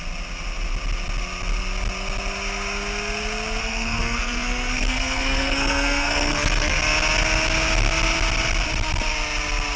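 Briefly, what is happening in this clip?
Sport bike engine at speed on a racetrack, under heavy wind noise on the bike-mounted microphone. It holds a steady note through a long corner with a few short knocks.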